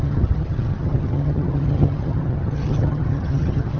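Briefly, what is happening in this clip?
Wind buffeting the microphone.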